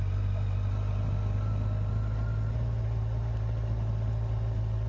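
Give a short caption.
Kawasaki Ninja 1000 motorcycle's inline-four engine running steadily as the bike rolls slowly along, a loud, even low hum.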